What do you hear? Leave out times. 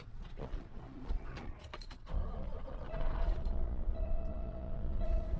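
Heavy tow truck's diesel engine running hard under load, trying to drive the truck out of soft gravel where it is stuck.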